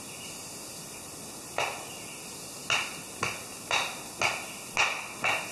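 Hatchet blows chopping the bark off a round of maple log. About seven sharp strikes start some two seconds in and come roughly two a second, with a fainter last tap near the end.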